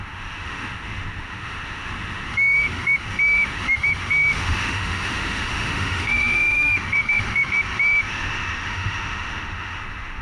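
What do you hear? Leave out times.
Bicycle disc brakes squealing in short, high chirps, in quick runs of three to five at a time, over a steady rumble of wind and tyres on the dirt fire road.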